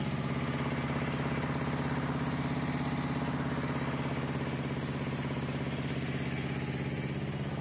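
Diesel engine of a mobile rice-milling machine running steadily at an even speed.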